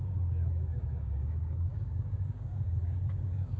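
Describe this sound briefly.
Dodge Challenger SRT Demon's supercharged 6.2-litre Hemi V8 idling steadily.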